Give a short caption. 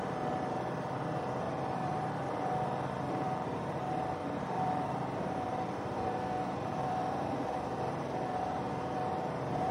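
Steady city background noise of distant road traffic with a constant hum, unchanging throughout.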